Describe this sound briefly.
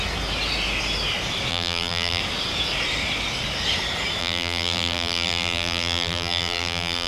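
Steady outdoor background noise: a constant low rumble under a dense, high-pitched chirring.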